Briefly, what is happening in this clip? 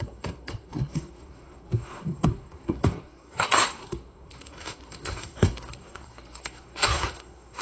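Dishes and plastic food-storage containers handled on a kitchen countertop as food is dished into a bowl.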